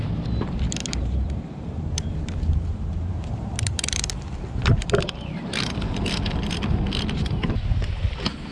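Metal clinks and clanks of hand tools and a chain against an engine being worked on at its motor mounts, with a short rapid rattle about four seconds in.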